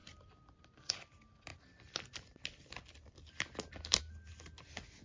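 Clear plastic photocard sleeves and binder pocket pages crinkling and crackling as cards are pulled out of the pockets and handled. The sound is an irregular string of sharp crackles.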